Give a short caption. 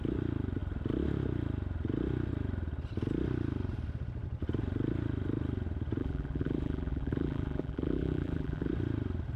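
Dirt bike engine running at low trail speed through mud.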